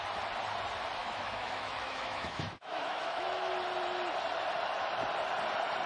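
Stadium crowd cheering a home-team touchdown, a steady wall of noise that breaks off for an instant about halfway through and then carries on.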